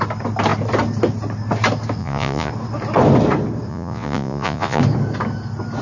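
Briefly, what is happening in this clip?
Knocking and clatter of goats' hooves and bodies against the boards of a wooden pen.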